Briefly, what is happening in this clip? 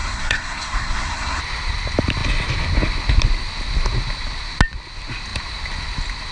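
Steady rain hiss in the surrounding foliage.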